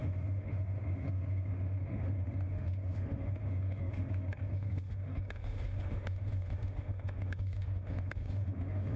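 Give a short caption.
Steady low rumble of a bicycle ride on wet pavement, picked up through a seat-post-mounted GoPro Hero 2: road and tyre vibration with wind noise, broken by scattered sharp clicks.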